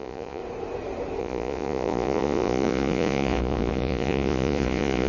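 Indian Railways WAG-7 electric freight locomotive approaching and passing close by. Its running rumble grows steadily louder over the first three seconds and stays loud as it goes past.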